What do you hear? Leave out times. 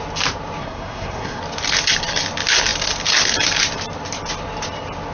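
Foil wrapper of a basketball trading-card pack being torn open and crinkled.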